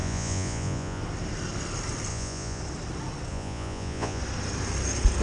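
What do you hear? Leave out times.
Motor traffic passing on a road bridge.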